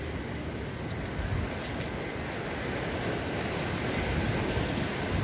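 Sea surf washing over a rocky shore, a steady rushing noise that swells slightly towards the end, with wind rumbling on the microphone.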